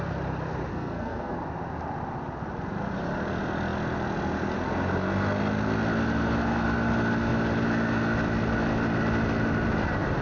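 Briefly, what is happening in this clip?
Motorbike engine running under way with road and wind noise.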